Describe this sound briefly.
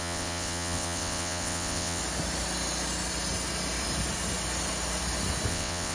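Wood-Mizer LT40 Wide bandsaw mill at work: its engine runs steadily while the self-feeding saw head carries the band blade through an oak cant.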